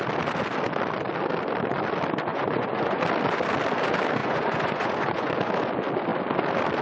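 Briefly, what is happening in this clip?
Steady rushing wind buffeting the microphone, with a crackly texture and no distinct engine tone.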